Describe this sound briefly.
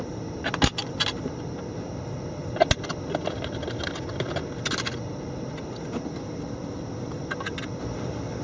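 Small metal screws and hardware clinking and clicking at irregular intervals while a plastic hopper is fastened onto a stainless steel hopper flange, over a faint steady hum.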